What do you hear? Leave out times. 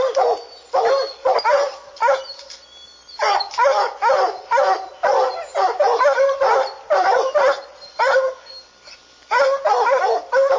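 Treeing Walker hounds barking at a treed mountain lion, the tree bark that holds the cat up the tree.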